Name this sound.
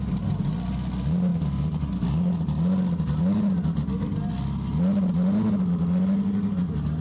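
race car engine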